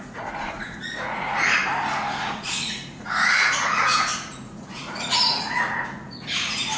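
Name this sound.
parrot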